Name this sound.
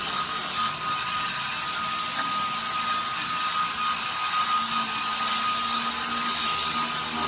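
vacuum cleaner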